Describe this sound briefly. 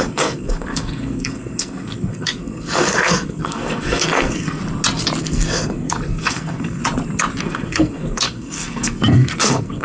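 Close-miked mouth sounds of people biting into and chewing juicy yellow watermelon: wet crunches, smacks and slurps.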